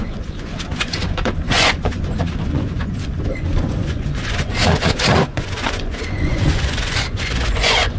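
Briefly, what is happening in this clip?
Irregular knocks, clicks and scrapes of furniture parts and small plastic fittings being handled on a wooden workbench during cabinet assembly.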